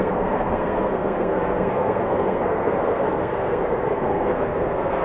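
RhB G4/5 narrow-gauge steam locomotive and its train on the move: a loud, steady rush of running noise with no distinct exhaust beats, in the live sound of a Super 8 film.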